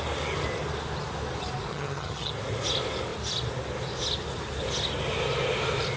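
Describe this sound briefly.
Insects chirping outdoors: short high-pitched chirps repeating at irregular intervals over a low steady rumble.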